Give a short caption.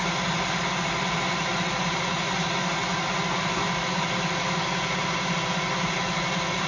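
Electric food processor motor running steadily at constant speed, its blade chopping raw boneless chicken with onion, bread and spices into a fine mince.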